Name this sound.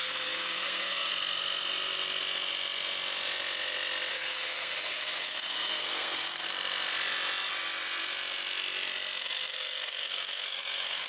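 jigsaw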